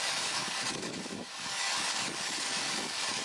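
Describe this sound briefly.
Soybeans pouring from a grain cart's unloading auger into a semi trailer: a steady hissing rush, with wind gusting on the microphone.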